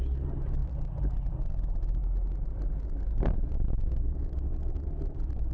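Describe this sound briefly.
Driving noise inside a car picked up by a dashcam: a steady low rumble of engine and road.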